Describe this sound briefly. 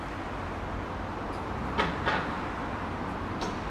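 Steady rumble of passing vehicles.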